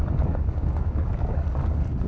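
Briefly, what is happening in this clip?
Pickup truck driving on a dirt road, heard through wind buffeting a roof-mounted camera's microphone as a steady low rumble and rushing noise.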